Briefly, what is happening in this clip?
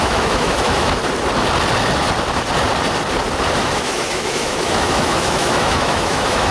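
Hurricane eyewall winds with driving rain: a continuous rushing noise.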